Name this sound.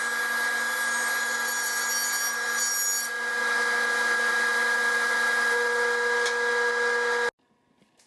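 table saw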